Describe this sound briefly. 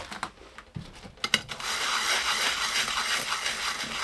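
Coarse snow being scrubbed around a cast iron pan on a wood stove with a gloved hand, crunching and rubbing against the metal.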